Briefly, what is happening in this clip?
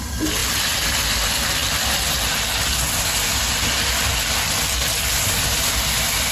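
Chicken pieces and onions sizzling in a nonstick frying pan as they are stirred with a plastic spatula, with a few light clicks of the spatula against the pan.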